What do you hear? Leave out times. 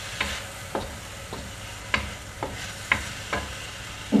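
Diced chicken and bacon sizzling in a wok while a wooden spoon stirs and knocks against the pan in frequent short clicks.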